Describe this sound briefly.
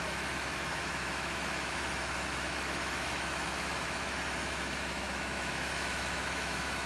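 Massey Ferguson 375 diesel tractor engine running steadily under heavy load, pulling a trolley piled high with sugarcane.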